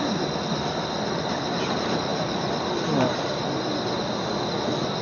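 Steady chorus of night insects trilling, an even high-pitched buzz, with faint voices in the background.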